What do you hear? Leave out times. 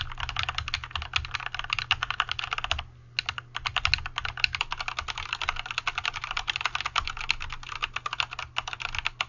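Fast, continuous typing on an Archon AK87 hot-swap mechanical keyboard with Tealios V2 linear switches and Leopold keycaps.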